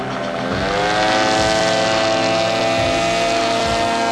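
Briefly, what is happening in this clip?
Small UAV's propeller engine throttled up for the takeoff run.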